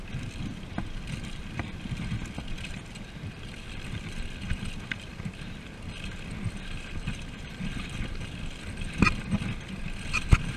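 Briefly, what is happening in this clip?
Mountain bike rolling fast down an unpaved gravel road, with a steady rumble of tyres on stones and wind on the microphone.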